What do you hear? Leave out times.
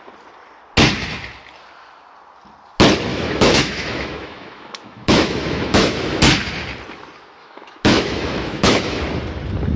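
Aerial fireworks going off.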